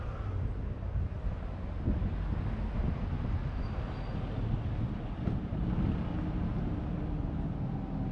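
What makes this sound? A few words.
traffic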